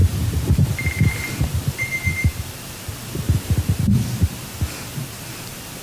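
Irregular muffled low thumps and knocks in a room, fading out near the end, with two brief faint high tones about a half and one and a half seconds in.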